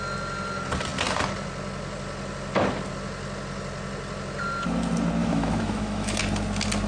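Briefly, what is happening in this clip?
Cat 259B3 compact track loader's diesel engine running, its backup alarm beeping in short repeated tones, while the bucket breaks into a wooden garage with several sharp cracks and crashes of splintering lumber.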